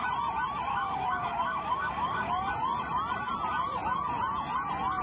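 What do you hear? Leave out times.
Emergency vehicle sirens sounding together.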